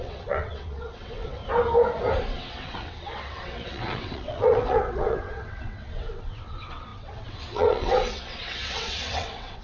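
An animal calling in the background, three short bouts about three seconds apart, over a low steady outdoor hum.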